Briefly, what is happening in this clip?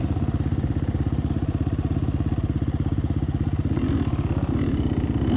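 Off-road motorcycle engines running at low revs.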